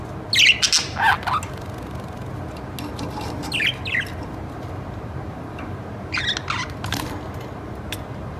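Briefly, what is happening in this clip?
Pet budgerigars chirping and chattering in short, irregular calls with pauses between them.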